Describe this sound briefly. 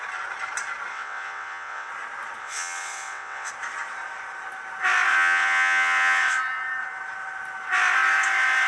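ESU LokSound decoder playing its GE 7FDL-16 diesel sound file (late exhaust) through a small speaker in an N scale Atlas Dash 8 model: the diesel engine sound runs steadily, loud for such a small speaker.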